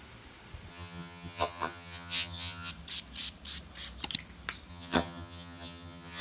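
A small pump spray bottle misting the desktop: a quick run of about eight short sprays, a few per second, then a single knock.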